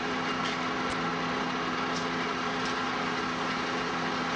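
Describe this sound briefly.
Fire engine's motor running at steady revs beside the hose lines, driving its pump to supply the hoses.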